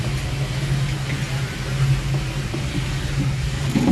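Steady low hum of an engine running at an even speed, with a short louder sound about four seconds in.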